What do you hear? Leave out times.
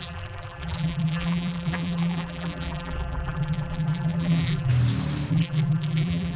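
Heavy rain falling steadily, with many close drops landing as sharp ticks.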